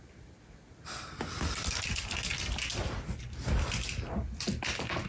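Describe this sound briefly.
Cat pawing and scratching: a short sharp rustle.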